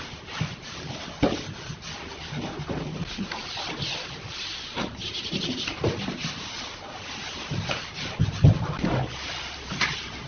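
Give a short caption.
Hands rubbing and smoothing a vinyl leatherette sheet onto a wooden speaker cabinet, with scattered taps and pats of palms on the panels.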